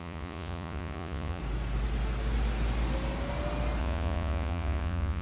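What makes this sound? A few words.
bus engine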